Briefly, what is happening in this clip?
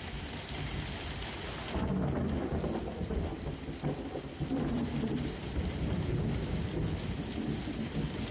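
Thunderstorm: heavy rain hissing steadily while thunder rumbles deep and low.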